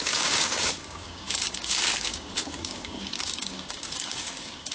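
Paper and wrapper packaging from a fast-food meal crinkling and rustling as it is handled, loudest in the first second and again about two seconds in, then softer rustling with small clicks.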